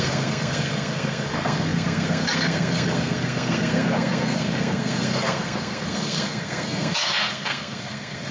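Small utility van's engine running steadily as it drives off, slowly getting quieter, with a few sharp metallic clinks; the sound cuts off abruptly near the end.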